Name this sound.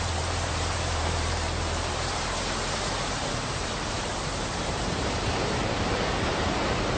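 pouring water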